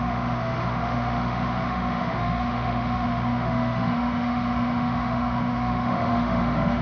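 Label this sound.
skid steer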